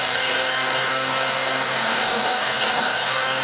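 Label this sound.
leaf shredder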